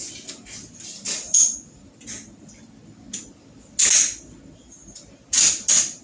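Sharp clicks and knocks of a metal crutch being handled and adjusted. There are several, with the loudest about four seconds in and two more near the end.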